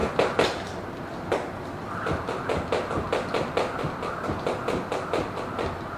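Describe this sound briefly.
Speed jump rope doing double-unders.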